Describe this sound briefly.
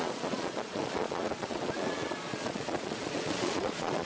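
Motorboat running at speed, water rushing and splashing along the hull, with wind buffeting the microphone.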